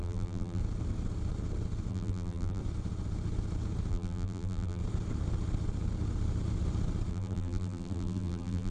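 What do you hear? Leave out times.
Harley-Davidson V-twin engine running steadily at cruising speed, heard from the rider's handlebars, mixed with wind and road noise.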